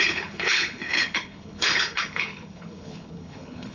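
Ceramic dishes clinking and scraping: a small bowl on a plate knocked and rubbed as food is picked from it, about five short clatters in the first two and a half seconds, then quieter.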